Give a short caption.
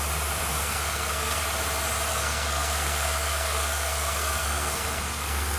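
Tormach PCNC 1100 CNC mill machining brass parts: a steady hiss with a low hum under it, with no change in rhythm.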